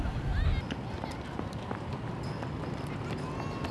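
Outdoor ambience at a football training ground: distant, indistinct voices of players with scattered sharp knocks. A low rumble dies away in the first second.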